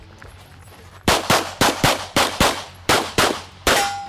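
Semi-automatic pistol fired in fast pairs: about ten shots starting a little over a second in, during a practical shooting stage run. A short ringing tone follows a shot near the end.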